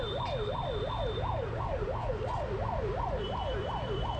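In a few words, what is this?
siren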